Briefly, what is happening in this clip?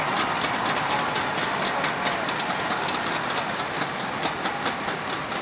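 Large arena crowd cheering while banging inflatable thundersticks together.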